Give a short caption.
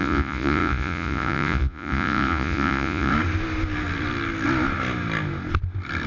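Sport quad's engine, heard from on board, revving up and down over and over as the ATV accelerates and backs off along a rough dirt track. Occasional sharp knocks come from the machine bouncing over bumps.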